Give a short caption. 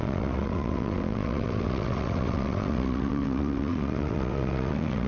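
Racing kart engine running hard, heard from the driver's seat. Its pitch drops and climbs again a few times as the kart slows for corners and accelerates out.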